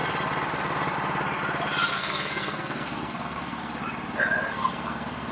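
Small gas engine of a portable bandsaw mill running steadily as the saw head is pushed along a board, the blade cutting.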